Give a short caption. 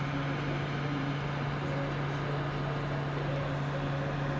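Steady low mechanical hum, like an engine or machine running at constant speed, with a faint higher tone that wavers a little.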